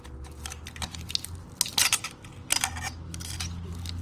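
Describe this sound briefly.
Steel feeler gauge blades clicking and scraping as they are slid between the camshaft lobes and valve shims of a Yamaha YZ450F's four-stroke head to measure valve clearance.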